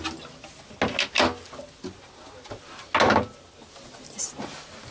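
Wood-veneer cabin cupboard door and its latch being handled: three quick clicks and knocks about a second in, then a single louder knock about two seconds later.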